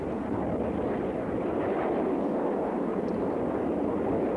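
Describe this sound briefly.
Jet engines of a B-2 flying-wing bomber in flight, heard from the ground as a steady, even jet noise without rising or falling.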